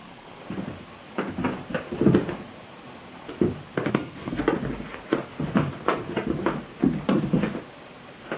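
Irregular soft thumps and scuffs of a heavy Maine Coon cat's paws on carpet as it chases a laser dot, starting about half a second in and coming in uneven clusters.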